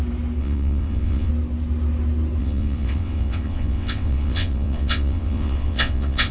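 A steady low hum throughout, joined from about two and a half seconds in by a string of sharp clicks, roughly two a second.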